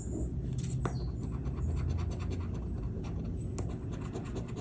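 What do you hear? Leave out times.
A coin scratching the coating off a lottery scratch-off ticket: a faint, steady run of fine rasping strokes.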